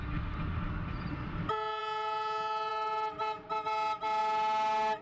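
Train horn sounding close by as the train passes: a long blast of about a second and a half, two short toots, another long blast, then two quick toots near the end. Before it begins, the low rumble of the approaching train.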